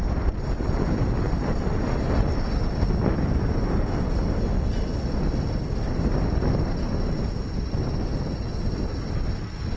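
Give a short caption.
Hobbyking HK500TT flybarless RC helicopter heard through its own onboard camera: heavy rotor-wash buffeting on the microphone over a faint, steady high whine from the motor and rotor head.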